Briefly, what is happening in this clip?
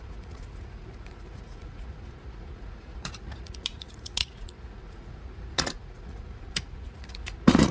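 Pliers and side cutters clicking and snipping as small copper-wound spools from circuit boards are pried apart and their wire pulled off, with scattered snaps and light taps of small parts.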